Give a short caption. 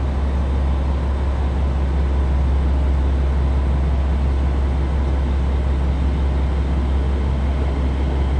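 JR West 227 series electric train pulling out of a station: a steady low hum.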